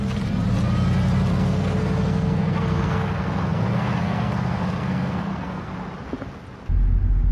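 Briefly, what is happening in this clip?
A black stretch limousine's engine running as the car pulls away and drives off.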